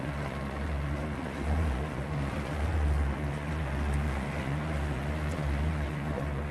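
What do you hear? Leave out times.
Small boat's motor running steadily while under way, a low rumble with a steady hum, along with wind and water noise.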